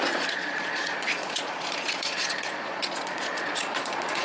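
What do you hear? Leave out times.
Small handling noises from plastic condiment packets and scissors: scattered clicks and crinkles as a packet is snipped open.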